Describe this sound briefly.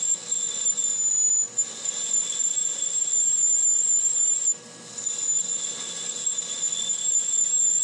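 A 1-inch twist drill in a metal lathe squealing as it cuts into stainless steel under liquid coolant. The squeal is steady and high-pitched, wavers slightly in pitch, and dips briefly a few times.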